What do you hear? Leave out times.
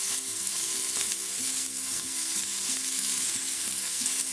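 Red kidney beans, garlic, red bell pepper and green onions sizzling as they fry in olive oil in a stainless steel pot, a steady hiss.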